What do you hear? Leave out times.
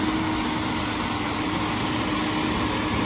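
Fiatagri 180-90 tractor's diesel engine running hard under load as it drags a tractor-pulling sled.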